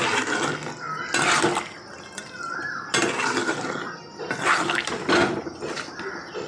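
Metal spatula knocking and scraping against a kadai while stirring a thick, wet curry: several separate clinks a second or so apart.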